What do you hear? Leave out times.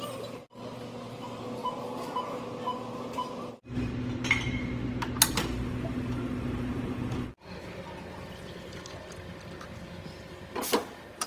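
Commercial espresso machine sounds across several quick cuts: a steady machine hum with a few light metal clinks.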